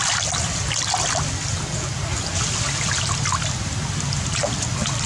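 Water splashing and lapping as young macaques swim and paddle in a shallow pool, small splashes thickest in the first second and a half, over a steady low rumble.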